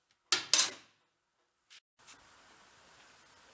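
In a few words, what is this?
power ratchet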